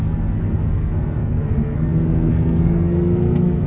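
Engine drone and road noise inside the cabin of a straight-piped BMW 760Li V12 at speed. From about two seconds in a stronger, steady engine note joins as a Ferrari 488 Pista's V8 comes alongside.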